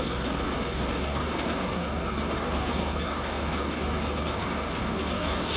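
Steyr 8130 Turbo tractor's diesel engine running steadily, driving the TST Junior yarder's hydraulics as its tower mast is raised. A brief falling whine comes near the end.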